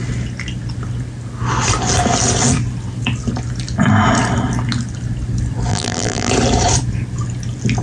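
Carbonated lime sparkling water being sipped from a can: three short, quiet fizzy sips about two seconds apart, over a steady low hum.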